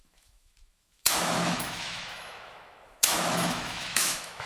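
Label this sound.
rifle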